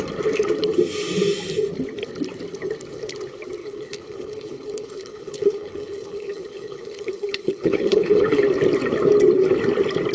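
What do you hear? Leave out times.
A scuba diver breathing through a regulator, heard underwater.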